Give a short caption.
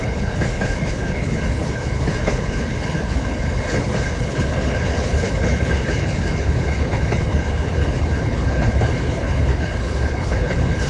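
Freight train passing close by: a steady rumble of wagons rolling over the rails with a thin, steady squeal from the wheels.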